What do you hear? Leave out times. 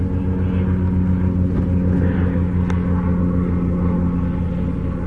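Propeller drone of a single-engine Cessna 208 Caravan-type plane flying overhead.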